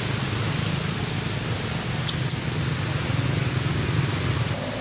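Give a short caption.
Steady hum of motor traffic with engines running.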